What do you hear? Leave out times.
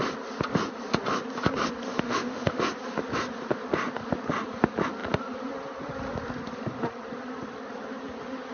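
A swarm of honeybees buzzing at close range: a dense, steady hum that holds one pitch, with stretches of frequent sharp ticks over it.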